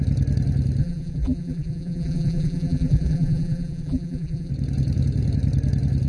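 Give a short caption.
Several motorcycles riding slowly in a group, their engines running with a low, steady note.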